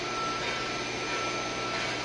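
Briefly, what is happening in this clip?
Steady drone of industrial machinery in a power-plant hall, with a constant whining tone above it.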